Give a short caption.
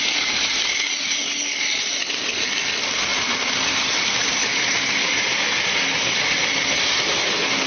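Märklin model train running on the layout's track.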